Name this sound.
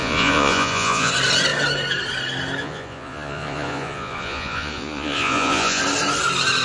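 pickup truck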